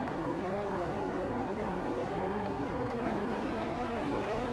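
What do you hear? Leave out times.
Loud, steady in-flight noise picked up by a camera riding on a SkyCruise 2400 RC motor glider: a dense rush of air and airframe noise with no clear pitch.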